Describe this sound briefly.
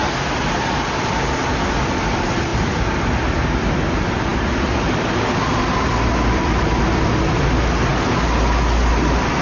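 Steady hiss of heavy rain and tyres on a wet road.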